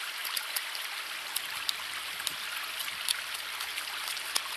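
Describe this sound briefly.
River water rushing steadily over rocks, with scattered small clicks and faint low sustained tones underneath that shift a few times.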